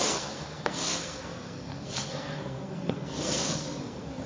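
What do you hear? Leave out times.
Chalk scraping across a chalkboard as straight lines are drawn: about four short scratchy strokes, with a few light taps of the chalk against the board between them.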